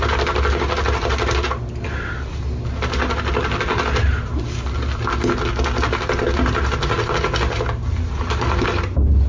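A large shaving brush is swirled through thick, creamy shaving lather, working in a little extra water. It makes a fast, continuous run of wet ticks and swishes, with brief pauses about one and a half seconds in and near the end.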